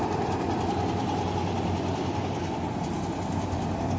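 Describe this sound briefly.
Kartar 4000 Crop Cruiser combine harvester running while it cuts a dry grain crop: a loud, steady drone of engine and threshing machinery.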